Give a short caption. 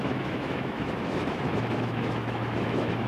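Wind buffeting the microphone on a Harley-Davidson V-twin motorcycle cruising at highway speed, with the steady low hum of the engine underneath.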